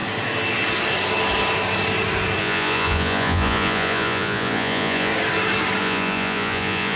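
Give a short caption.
Sebo X4 upright vacuum cleaner running steadily while being pushed back and forth over carpet. Its motor hum carries a steady high whine, and there are a few short, low knocks along the way.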